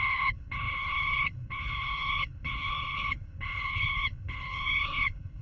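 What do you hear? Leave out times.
Peregrine falcon calling.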